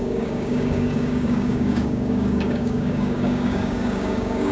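A steady mechanical hum runs underneath a few light clicks of plastic toy dishes being handled, with a sharper click near the end.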